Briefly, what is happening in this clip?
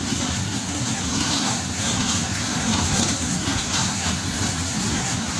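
A long freight train of open-top wagons rolling past at steady speed: a continuous rumble and rushing of wheels on rail, with scattered sharp clicks as the wheels cross rail joints.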